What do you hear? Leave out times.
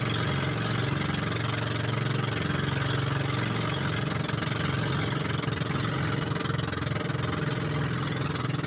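Small wooden motorboat's engine running steadily, with water rushing past the hull.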